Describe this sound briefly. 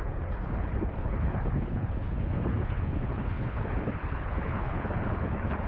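Wind buffeting the microphone: a steady, rough rumble with noise hissing above it.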